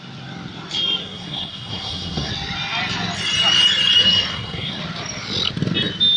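Street ambience: indistinct voices of people talking, mixed with passing traffic. It is busiest about halfway through.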